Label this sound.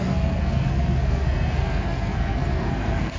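car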